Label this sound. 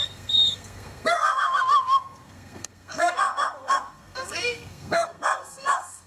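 dog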